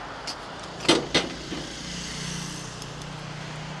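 Road traffic passing on the bridge beside the rider, with a vehicle engine's steady low hum in the second half. Two sharp knocks come about a second in, a quarter second apart.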